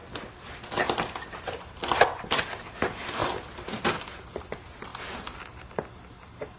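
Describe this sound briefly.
A billet scraping and rubbing along the edge of a Burlington chert preform, crushing small bits off to turn the edge down: platform preparation before a flake is struck.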